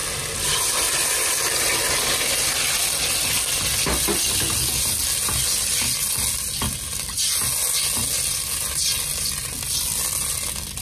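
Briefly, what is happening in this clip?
Tomato paste sizzling as it fries in oil in a stainless steel pot, stirred with a wooden spatula that now and then knocks and scrapes against the pot.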